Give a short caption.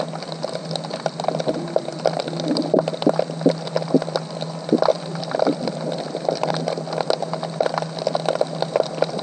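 Underwater sound at a crab trap, heard through a GoPro housing: irregular clicks and crackles.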